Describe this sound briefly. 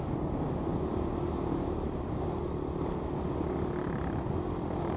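Honda 200SX quad's single-cylinder four-stroke engine running steadily under way over open ground.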